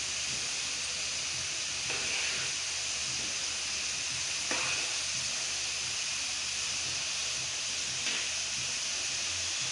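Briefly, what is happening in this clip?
Potato fries and slices deep-frying in hot oil in a wide steel wok-style pan: a steady, high bubbling sizzle. A few sharp clinks come from a slotted metal spoon stirring them.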